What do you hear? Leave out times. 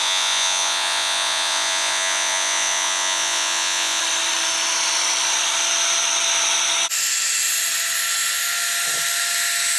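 Corded electric drill spinning a 500-grit sanding disc against a yellowed plastic headlight lens, a steady motor whine as the lens is dry-sanded.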